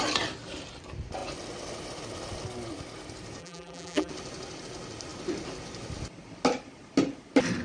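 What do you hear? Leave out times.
A spatula stirring and scraping potato curry in a metal pot, in irregular strokes.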